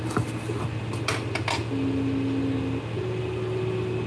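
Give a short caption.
Creality 3D printer running: its stepper motors sing in short steady tones that change pitch with each move of the print head as it lays down a first layer, over the constant hum of the cooling fans.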